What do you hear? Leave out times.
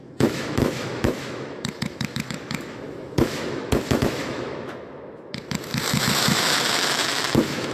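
A 309-shot consumer firework cake firing.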